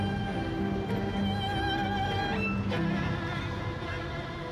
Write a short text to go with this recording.
Street orchestra plays Danza ritual del fuego by Manuel de Falla, Place Colette, Paris. Binaural recording.